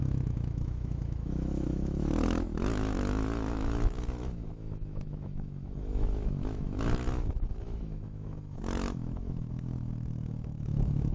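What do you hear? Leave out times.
2009 KTM 450 dirt bike's four-stroke single-cylinder engine running over a rough dirt track, its revs rising and falling with the throttle, with the clatter and scrape of the bike over the ruts. Several short, loud rushes of noise break in along the way.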